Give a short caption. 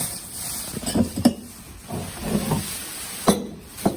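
Bubble wrap crinkling and rustling as a body wrapped in it moves and reaches, with several sharp clicks and knocks as a drinking glass is taken from a cupboard and set down on a countertop.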